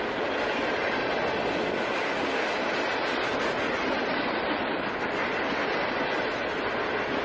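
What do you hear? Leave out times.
Freight cars of a long CSX freight train rolling past close by, with steady wheel-on-rail noise.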